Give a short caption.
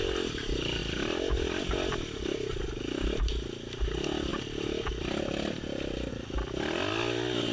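Off-road motorcycle engine revving up and falling back over and over while riding a rough trail, with scattered knocks and clatter over the bumps.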